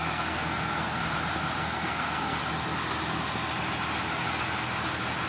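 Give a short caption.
Diesel engine of a heavy truck-mounted drilling rig idling steadily, an even low hum that neither rises nor falls.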